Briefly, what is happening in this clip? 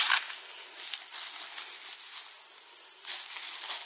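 A handheld power drill with an auger bit boring holes into garden soil, in two short runs.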